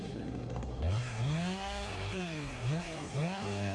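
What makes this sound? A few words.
chainsaw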